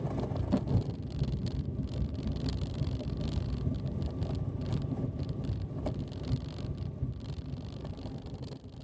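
Tecnam ultralight rolling along the runway after landing, engine at idle with the propeller turning: a steady, rough low rumble that fades out near the end.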